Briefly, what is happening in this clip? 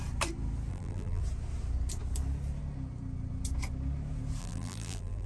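Inside the cab of a 1995 Subaru Sambar kei truck: a few sharp clicks and knocks over a low hum.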